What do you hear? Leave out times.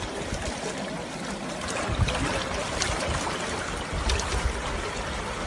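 Water running and trickling over rocks between shallow rock pools, a steady rushing hiss, with irregular low rumbles now and then.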